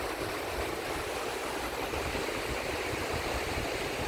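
Small lake waves breaking and washing onto a sandy shore, a steady rushing hiss with no distinct breaks, over a low irregular rumble.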